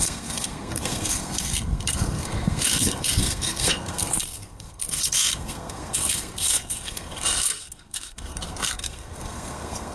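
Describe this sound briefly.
Fold-down camper ladder being folded and unfolded by hand: its plastic step treads and metal rail clack and rattle in a run of sharp, irregular clicks, over a low steady rumble.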